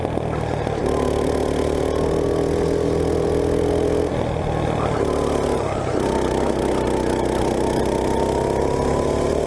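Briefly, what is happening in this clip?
Go-kart engine heard from on board, working hard through a lap: its pitch drops as the kart slows for corners and climbs again on the straights, several times over.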